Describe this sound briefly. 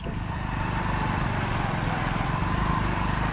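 A small motorcycle engine running steadily while riding through flood water, with the water rushing around the wheels.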